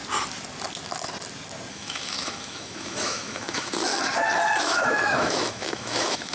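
A rooster crowing once, one long call about four seconds in. Before it there is faint crunching from snacks being eaten.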